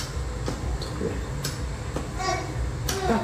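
Small electric anti-cellulite suction massager held against the thigh, running with a low steady hum, with a few sharp clicks about a second and a half apart.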